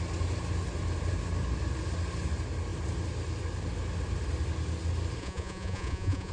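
Kubota DC105X combine harvester's diesel engine running steadily under load while cutting rice, a constant low drone.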